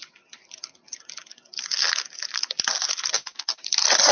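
A trading-card pack's foil wrapper being torn open and crinkled in the hands, loudest in the second half. Before that come light clicks and rustles of cards and packs being handled.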